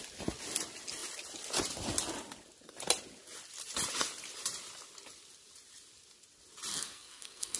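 Footsteps crunching through dry leaf litter while the body pushes through brush, stems and twigs rustling, scraping and snapping against clothing in irregular crackles. A brief lull comes a little past halfway.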